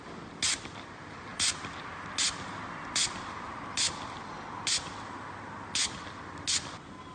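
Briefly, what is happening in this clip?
Lipstick-style pepper spray fired by pressing its nozzle again and again.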